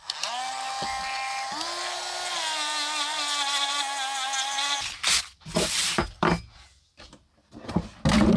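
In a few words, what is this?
paper towel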